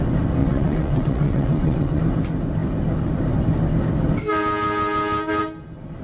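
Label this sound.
train horn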